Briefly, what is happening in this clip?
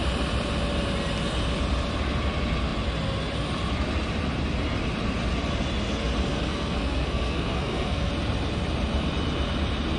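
GMC C5500's 6.6L Duramax diesel running steadily while the Altec bucket-truck boom is worked, with a steady whine over the engine.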